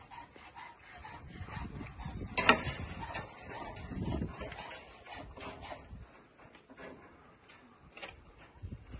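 Footsteps, scuffs and rustling of a handheld phone moving over a concrete and rebar slab, with scattered small clicks and one sharp click about two and a half seconds in.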